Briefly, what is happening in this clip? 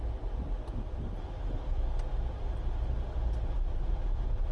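Hyundai i20 Active car driving, heard from inside the cabin: a steady, loud low rumble of road and engine noise.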